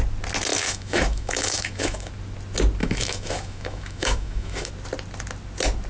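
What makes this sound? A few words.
slime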